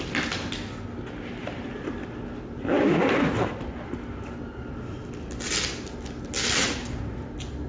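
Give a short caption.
A backpack and a crumpled brown bag being handled and rummaged through, rustling in several short bursts.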